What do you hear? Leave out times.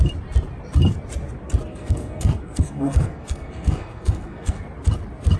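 Stone pestle pounding garlic in a heavy stone mortar.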